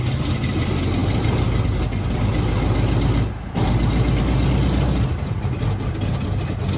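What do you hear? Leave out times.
Republic P-47 Thunderbolt's 18-cylinder Pratt & Whitney R-2800 radial engine idling steadily on the ground.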